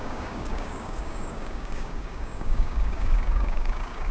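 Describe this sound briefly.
A heavy road vehicle's engine running close by in street traffic.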